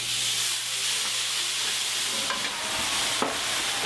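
Sliced beef flank steak frying in a very hot pan just after a splash of cognac, with a loud, steady sizzle as it is stirred and turned. A sharp knock of the utensil on the pan comes about three and a half seconds in, amid faint scraping.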